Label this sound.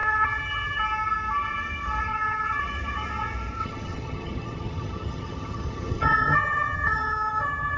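police siren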